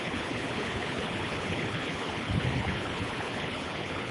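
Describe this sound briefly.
Heavy rain pouring down, a steady dense hiss.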